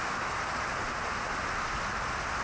Śródmieście Północne, Warszawa, Pologne - Fontanna Park Swietokrzyski
Fontanna Park Swietokrzyski w Palac Kultury i Nauki, Warszawa
Warsaw, Poland, 20 August 2013, ~11:00